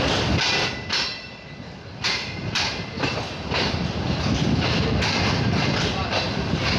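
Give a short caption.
A passenger train's coach wheels running on the track, clicking irregularly over rail joints and junction points, with a few brief thin wheel squeals.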